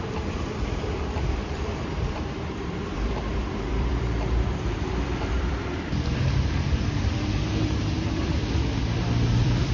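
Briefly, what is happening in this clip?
City street traffic on wet pavement: passing vehicles with a constant low rumble and tyre noise.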